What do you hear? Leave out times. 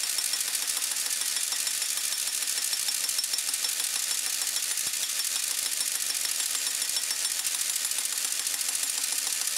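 Pneumatic impact wrench hammering steadily as it turns a shaft lock cap through a socket: a loud, continuous rapid rattle of blows.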